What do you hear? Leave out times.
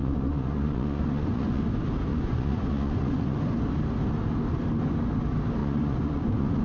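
A car driving at a steady cruising speed: an even engine hum with road and tyre rumble, unchanging throughout.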